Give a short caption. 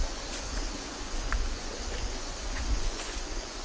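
Steady high-pitched chirring of insects in the forest, with low thumps of footsteps on the path.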